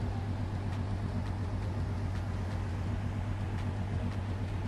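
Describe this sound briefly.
Car engine running with a steady, even low drone.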